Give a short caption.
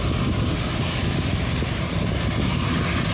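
ATR 72-600's twin turboprop engines running steadily on the runway at low power, a continuous low propeller drone.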